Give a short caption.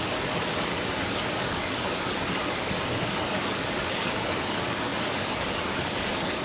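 Waterfall pouring steadily into a pool: a constant, even rush of water.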